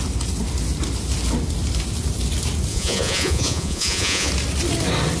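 Large elevator arriving and its doors opening while bicycles rattle as they are wheeled into the car. A sharp clack and a short burst of clatter about three and a half seconds in, over a steady low hum.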